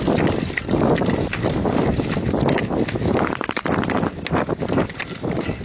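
Footsteps on dry, scrubby ground and the clatter of carried gear while walking, with wind on the microphone. There is a quick run of clicks and knocks a little before the middle.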